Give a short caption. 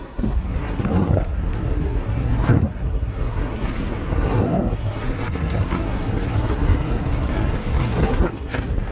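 A mountain bike comes down the dirt trail past a trailside microphone.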